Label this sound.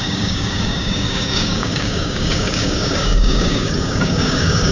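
gas burner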